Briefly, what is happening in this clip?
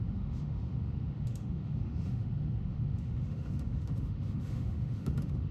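Typing on a laptop keyboard.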